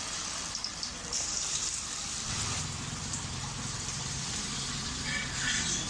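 Cabbage-and-mushroom batter balls deep-frying in hot oil: a steady hissing sizzle, with a few sharp crackles about half a second in.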